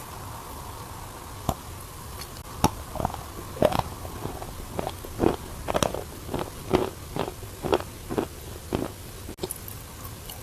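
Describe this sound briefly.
Chalk lumps being bitten and chewed close to the microphone: a run of sharp, irregular crunches and grinding chews.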